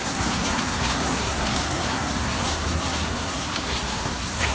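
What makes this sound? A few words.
rain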